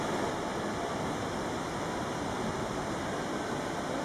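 Iguazú Falls at the Devil's Throat: a steady, even rush of falling water and churning whitewater.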